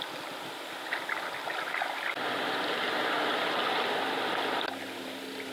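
Water trickling and dripping around a kayak as it is paddled, with small drips early on and a louder stretch of rushing water from the middle that drops back abruptly about a second before the end.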